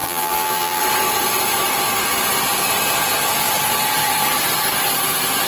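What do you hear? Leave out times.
Sawmill band saw cutting teak boards: a steady, loud sawing noise.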